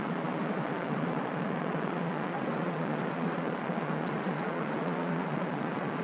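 Steady rushing of river water, with runs of short, high ticking chirps starting about a second in, coming in quick groups of several a second with brief gaps.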